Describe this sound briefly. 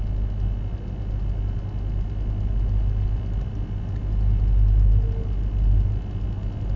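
A low steady hum under faint clicking from a computer mouse and keyboard.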